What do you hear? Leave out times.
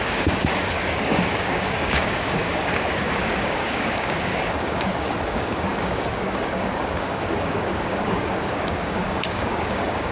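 Creek water flowing steadily.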